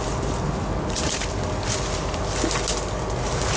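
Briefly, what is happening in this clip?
Footsteps through woodland undergrowth and leaf litter, with a handful of sharp snaps and crackles of twigs and brush, over a steady low background noise.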